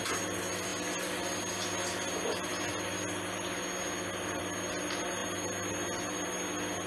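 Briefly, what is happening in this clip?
Candy Grand'O Vita front-loading washing machine running steadily with a blazer in the drum.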